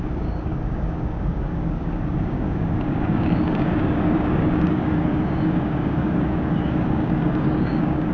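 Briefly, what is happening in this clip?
Falcon 9 rocket climbing on the nine Merlin 1D engines of its first stage: a steady, noisy roar.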